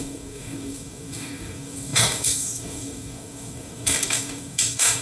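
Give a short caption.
Scattered small plastic clicks and taps as two AA batteries are fitted into a handheld heat bag sealer and the device is handled; the clicks are irregular.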